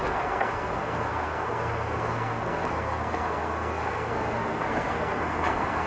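Steady rushing noise of a bicycle riding along a path. A low hum comes in about a second in, and there are a couple of faint clicks near the start.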